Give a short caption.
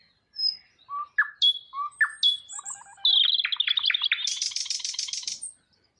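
Common nightingale singing: varied phrases of whistles and rapid repeated notes, broken by short pauses.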